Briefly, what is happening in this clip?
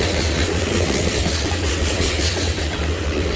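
Freight train cars rolling past, a steady heavy rumble with the clickety-clack of wheels over the rail joints.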